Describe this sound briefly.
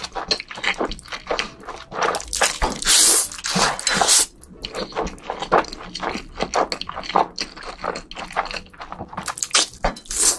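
Close-miked wet chewing and lip-smacking of jajangmyeon (black bean sauce noodles).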